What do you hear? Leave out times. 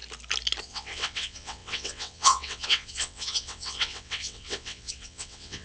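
Close-up chewing and sipping: coconut milk bubble tea drawn up through a straw and its tapioca pearls chewed, heard as a dense, irregular run of small clicks.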